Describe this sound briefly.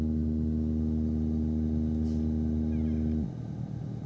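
Low, steady droning tone with several overtones.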